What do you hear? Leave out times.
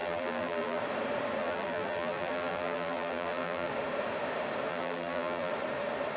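Steady cab noise inside a Hino Profia truck driving through a road tunnel: an even hiss of engine and road noise with a constant mid-pitched hum.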